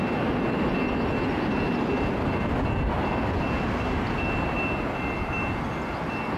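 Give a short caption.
The last double-stack intermodal well cars of a freight train rolling away on jointed track, a dense rumble that slowly fades.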